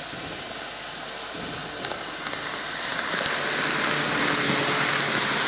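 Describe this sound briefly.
N-gauge model train running on model track: a steady rattling hiss of metal wheels on the rails with a faint motor whine.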